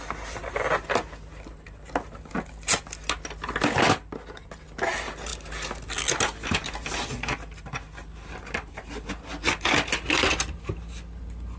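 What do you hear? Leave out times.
Light handling sounds: scattered faint clicks, taps and rustles.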